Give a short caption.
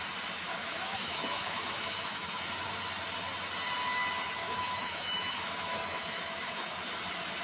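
Sawmill saw running and cutting through a barkless meranti beam: a steady whine with a harsh hiss.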